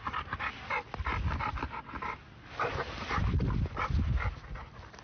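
American Bully dogs panting fast and hard, about four breaths a second. About two and a half seconds in, a louder low rumble covers the panting for a second or two.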